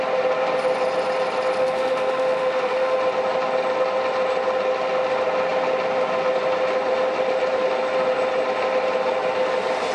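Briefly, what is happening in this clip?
Metal lathe running with a steady whine while the cutting tool scrapes the spinning metal workpiece.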